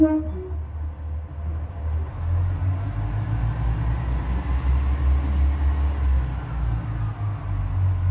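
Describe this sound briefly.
Diesel engine of a British Rail Class 142 Pacer railbus, heard from inside the carriage, running with a steady low drone.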